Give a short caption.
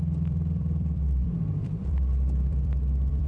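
Catless, straight-piped Subaru BRZ flat-four boxer engine, loud from inside the cabin.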